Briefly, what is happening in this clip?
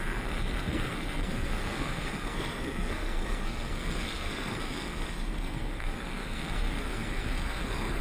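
Steady wind and choppy sea water washing around a sea kayak as it is paddled, with a few sharp ticks.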